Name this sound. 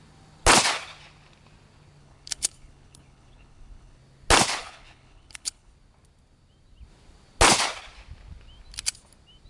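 pistol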